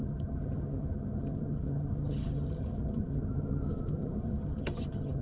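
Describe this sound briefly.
Car interior noise while driving slowly: a steady low engine and road rumble in the cabin.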